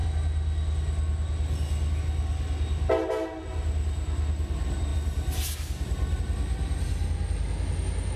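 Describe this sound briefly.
Norfolk Southern SD40E helper diesel locomotives passing close by, their engines giving a steady low rumble.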